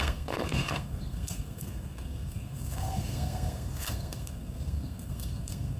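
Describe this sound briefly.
Clear plastic sticker packs and a thin plastic blister tray being handled: scattered crinkles, light taps and clicks.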